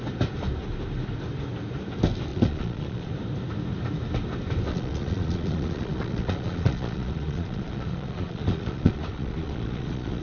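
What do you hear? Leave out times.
Passenger carriage running along jointed track, heard from an open carriage window: a steady rumble with irregular clickety-clack of the wheels over rail joints.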